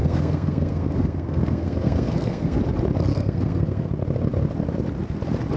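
Sportfishing boat's engine running in a steady low rumble, with wind buffeting the microphone and a few short hisses on top.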